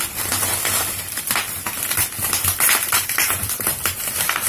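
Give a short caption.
Plastic bubble wrap rustling and crinkling as it is handled and pulled off a hard-shell suitcase.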